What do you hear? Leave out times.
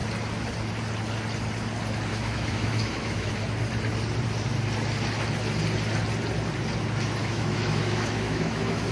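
A motor running steadily: an even low hum over a wash of noise.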